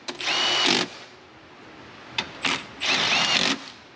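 Handheld power driver spinning in the bolts that hold the top of the radiator core support, in several short runs of about half a second, each winding up to a steady whine.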